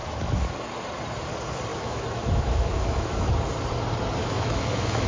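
Chevy Silverado's 2.7-litre turbocharged four-cylinder engine idling with a steady low rumble, with a few brief low bumps.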